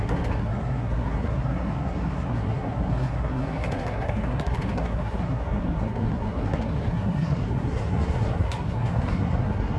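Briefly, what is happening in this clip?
Scania CN230UB Omnicity single-deck bus under way, heard from inside the passenger saloon: a steady diesel engine drone with road and tyre noise and a few light knocks from the body.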